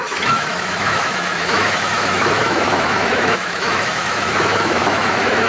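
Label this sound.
rooster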